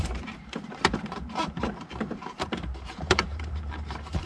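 Hands working loose plastic interior trim and wiring harness connectors: scattered light clicks, knocks and rustling.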